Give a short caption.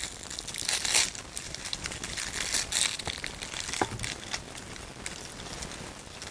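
Tangled hook-and-loop (Velcro) straps being crumpled and pulled in the hands: a continuous run of irregular scratchy ripping and crackling.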